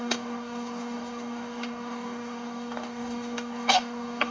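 A steady hum, one low tone with evenly spaced overtones, runs under a few faint clicks and a short crunch just before the end as a kitchen knife cuts into a pear.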